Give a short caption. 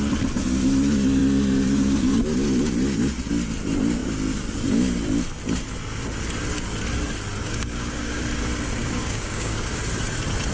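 Off-road motorcycle engine running as the bike is ridden along a rough dirt trail, its note rising and falling with the throttle.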